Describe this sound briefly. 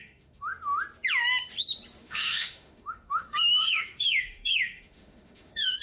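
Indian ringneck parakeets squawking in quick runs of four to six shrill notes, run after run with short pauses between.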